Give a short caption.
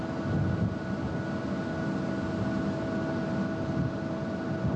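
SEPTA electric commuter train standing at the platform, its equipment humming steadily over a constant rush of noise.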